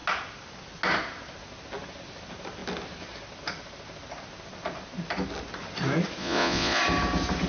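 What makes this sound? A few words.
wire connector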